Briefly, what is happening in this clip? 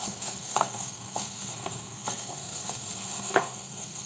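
Crinkling of disposable plastic food-prep gloves and plastic film, with scattered light taps and rustles as sushi rice is scooped from a bowl and pressed onto a nori sheet on a bamboo rolling mat, over a steady faint hiss.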